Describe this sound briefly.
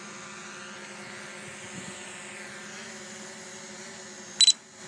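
DJI Mavic Pro quadcopter's propellers humming steadily with a thin whine, the pitch shifting a little as it manoeuvres.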